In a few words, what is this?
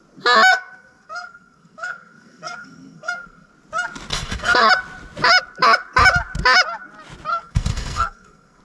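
goose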